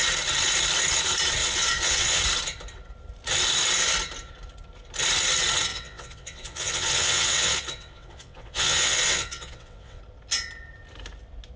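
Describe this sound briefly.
Manual chain hoist being hauled by its hand chain, ratcheting and rattling as it winches a hydrangea stump out of the ground.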